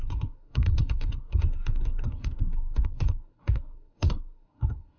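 Typing on a computer keyboard: a quick run of keystrokes with short pauses, busiest in the middle.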